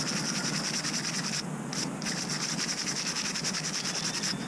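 Rapid, even scratching or rubbing at about ten strokes a second, in two runs with a short break about one and a half seconds in.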